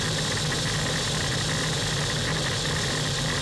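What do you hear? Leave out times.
Microlight aircraft engine and propeller running loud and steady at constant power, with a high, steady whine over the low drone.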